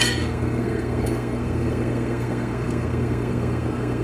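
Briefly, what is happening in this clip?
Cutlery clinking and scraping on a plate as a steak is cut.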